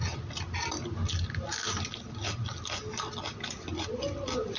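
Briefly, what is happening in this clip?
Fingers mixing and scooping wet dal and rice on a stainless steel plate: irregular squelches, scrapes and clicks against the metal, two of them louder, along with chewing.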